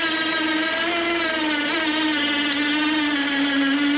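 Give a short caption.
Chainsaw running hard while cutting through a tree trunk.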